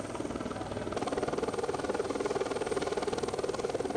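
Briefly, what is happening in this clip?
Helicopter rotor and engine noise, with a steady low beat in one stretch, and people's voices at times.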